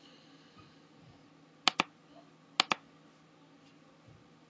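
Computer mouse button clicked twice, about a second apart, each click a close pair of sharp ticks, over faint room hum.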